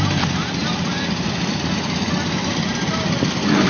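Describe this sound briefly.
People talking in the background, on and off, over a steady low outdoor hum.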